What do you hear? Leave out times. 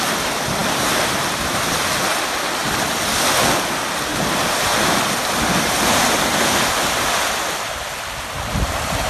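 Hot-spring pool churning and boiling at a surging vent: a steady rushing of water.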